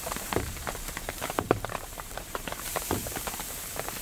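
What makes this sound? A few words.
rain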